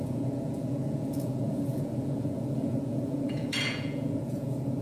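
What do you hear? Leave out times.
Steady low kitchen rumble with faint scattered pops from coconut milk cooking with bamboo shoot strips in a pan.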